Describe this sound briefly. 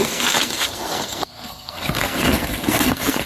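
A steady high insect drone.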